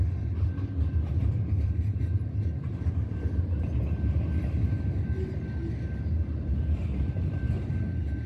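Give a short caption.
Double-stack intermodal freight train passing over a grade crossing: a steady, even low rumble of container well cars rolling by on the rails, with a faint steady high tone through it.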